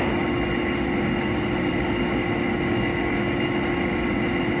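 An old air-conditioner condensing fan running steadily in a barrel shroud, blowing air through a wood stove heat exchanger: a constant whir with a steady hum.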